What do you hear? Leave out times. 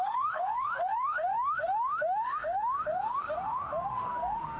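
Police escort sirens.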